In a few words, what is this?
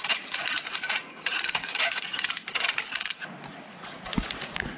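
carabiners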